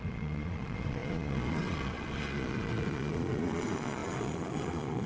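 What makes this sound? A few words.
jet airliner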